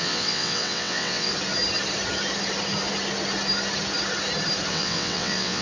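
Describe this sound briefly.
Steady, loud machinery noise of a ship's engine room, with a constant low hum under an even mechanical din.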